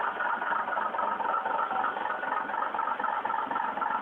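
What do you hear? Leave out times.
RABA truck's diesel engine running steadily at a constant speed, with a fast, even pulse.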